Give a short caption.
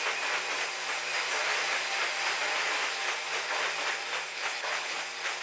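Loud, steady hiss of noise on an old analog recording, with a faint low hum beneath it.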